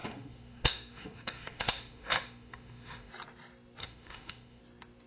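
Scattered clicks and knocks of an ICS silencer being fitted onto an airsoft M4's flash hider, the sharpest click about a second in and two more around two seconds in.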